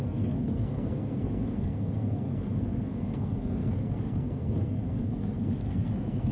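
Cabin noise of a Luidor-223206 minibus (Mercedes-Benz Sprinter Classic) under way: its diesel engine and tyres make a steady low rumble inside the passenger compartment.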